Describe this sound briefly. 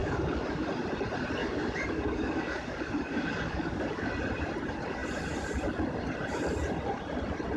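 A moving train heard from on board: a loud, steady running noise of wheels on rail that holds level throughout.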